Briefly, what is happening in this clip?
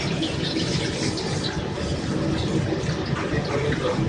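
Lit gas burners of a commercial wok range making a steady rushing noise.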